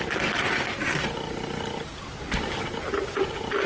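A mouthful of dry Cookie Crisp cereal crunching as it is chewed, in irregular crunches.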